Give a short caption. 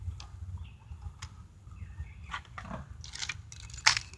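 Hand work on a new starter solenoid's small hardware.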